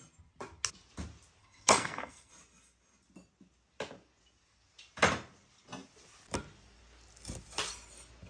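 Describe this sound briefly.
Meat cleaver chopping raw bone-in lamb on a thick wooden cutting board.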